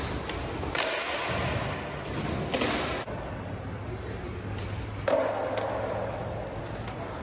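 Skateboard tricks on a wooden ledge and concrete floor: two sharp board impacts, about half a second in and near five and a half seconds in, the second the loudest, each echoing through a large hall. After the second impact come the steady rumble of the wheels rolling on concrete.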